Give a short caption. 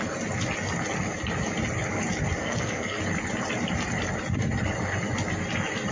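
Tomato sauce with shrimp and bell peppers simmering and bubbling in a pan, a steady sizzling bubble.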